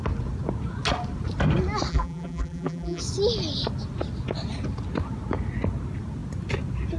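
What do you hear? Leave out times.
A soccer ball being kicked and bouncing.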